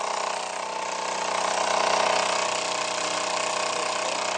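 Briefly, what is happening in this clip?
Wilesco toy steam engine running steadily at speed, its flywheel spinning, giving a continuous hissing, whirring run.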